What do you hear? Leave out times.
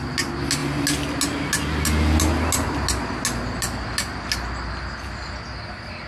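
Disposable razor scraping stubble.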